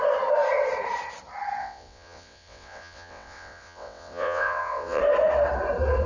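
A dog barking in two spells, one at the start and one from about four and a half seconds in, with a short call between them and a low rumble under the second spell.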